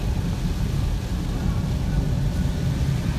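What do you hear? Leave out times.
Steady low rumble of a car's engine and tyres on a wet road, heard from inside the cabin.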